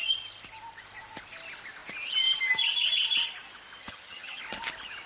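Birds chirping in a forest ambience: a burst of rapid high twittering at the start, a second, longer burst about two seconds in, and scattered single chirps between.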